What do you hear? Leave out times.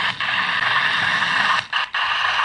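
OO gauge model Class 03 diesel shunter running along the track, its small electric motor and gears giving a steady whirr.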